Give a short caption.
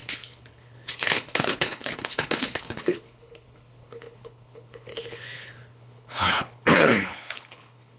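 A disposable plastic water bottle crinkling and crackling in the hand.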